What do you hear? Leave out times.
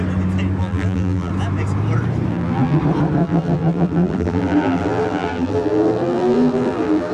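A car engine running steadily.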